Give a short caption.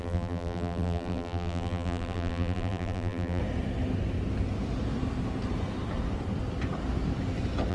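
Matador ME315 crawler excavator's diesel engine running steadily while it works its boom and bucket.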